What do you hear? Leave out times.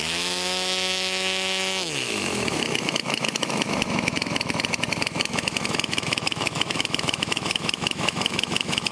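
Engine of a large radio-controlled aerobatic plane running on the ground with its propeller spinning, a fast steady idle.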